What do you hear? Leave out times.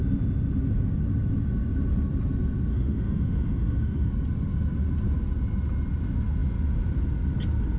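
Cabin sound of a Fokker 70 jet landing.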